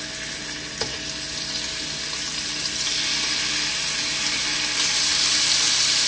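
Strips of raw sirloin sizzling in hot olive oil in a frying pan, the sizzle growing steadily louder as more pieces go into the pan. A single short tap about a second in.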